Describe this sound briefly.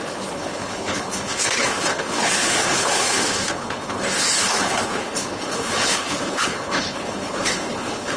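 Irregular metal clanks, knocks and scraping as baked bagels are taken out of a stainless deck oven on a metal peel and set down on perforated metal baking trays, with a few sharp clacks standing out.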